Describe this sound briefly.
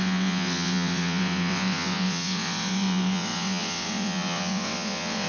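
Hot farm pulling tractor's diesel engine at full throttle during a pull.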